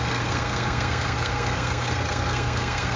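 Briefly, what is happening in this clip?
Steady machinery drone of lab equipment and ventilation: a strong low hum over an even rushing air noise.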